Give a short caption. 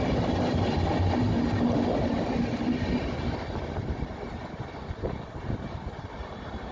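Express passenger train coaches passing at speed, their wheels rumbling and clattering over the rail joints.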